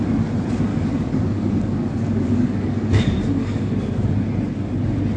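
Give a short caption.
A steady low machine rumble.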